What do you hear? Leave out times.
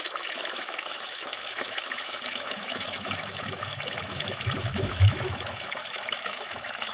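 Water running from a wall tap into a plastic basin on concrete, splashing steadily as the basin fills.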